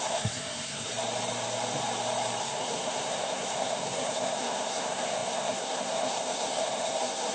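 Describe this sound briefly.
A small motor's steady whirring hum, with a few faint taps.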